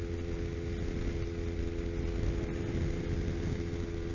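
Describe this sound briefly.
Kawasaki Ninja 250's parallel-twin engine running steadily at high revs in sixth gear at freeway speed, its even drone holding pitch, over a low rumble of wind rushing past the bike.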